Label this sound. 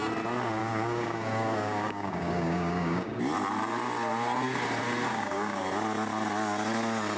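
motorcycle engine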